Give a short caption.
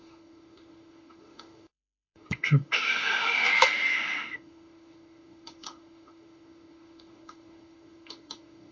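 Scattered computer mouse clicks and keystrokes over a faint steady hum.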